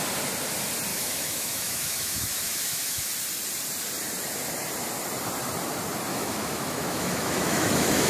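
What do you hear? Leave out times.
Rough surf breaking on a sandy beach.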